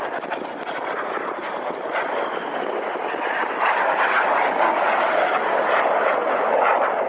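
Red Arrows BAE Hawk T1 jet flying past in a display, its jet engine making a steady rushing noise that grows louder about halfway through.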